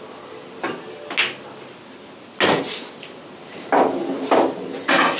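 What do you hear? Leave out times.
Pool balls clacking: the cue tip striking the cue ball, balls colliding and knocking off cushions and into a pocket, about a dozen sharp knocks over two shots.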